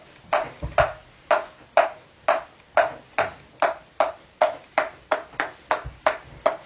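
Table tennis ball bounced again and again on a paddle held flat, making light, sharp clicks about two a second that slowly quicken.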